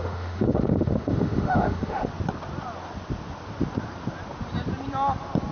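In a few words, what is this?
shouting voices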